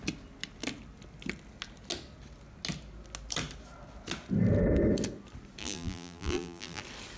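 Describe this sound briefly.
Homemade slime being kneaded and stretched by hand in a plastic tub as borax activator is worked in.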